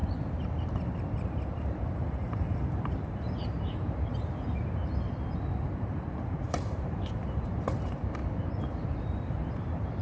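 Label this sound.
tennis ball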